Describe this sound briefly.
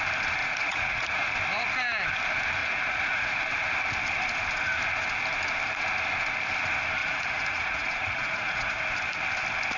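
Wheels of a husky-drawn training rig running steadily over a dirt forest trail, a constant rolling rush.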